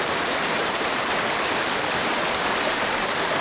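Small mountain creek rushing over rocks and through shallow riffles: a steady, unbroken rush of running water.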